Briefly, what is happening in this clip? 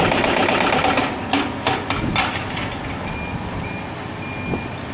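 Heavy construction machinery running, its diesel engine noise carrying a fast, even pulsing.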